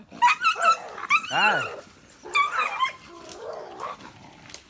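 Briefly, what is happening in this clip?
Dogs in a scuffle.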